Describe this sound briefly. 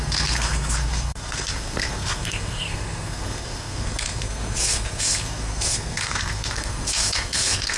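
Primer being sprayed onto drill press parts in many short hissing bursts, over a steady low hum.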